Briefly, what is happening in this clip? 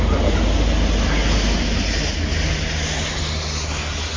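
Direct Rail Services Class 66 diesel locomotive passing close by.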